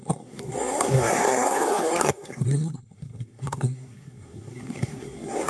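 Muffled swimming-pool water sound picked up by a camera held under water: sloshing and bubbling with repeated low thumps, dipping quieter about two seconds in.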